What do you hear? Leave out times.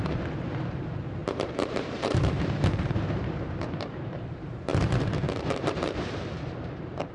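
Daytime fireworks display: dense, rapid bangs of aerial shells bursting into coloured smoke over a continuous low rumble. The bangs come in barrages.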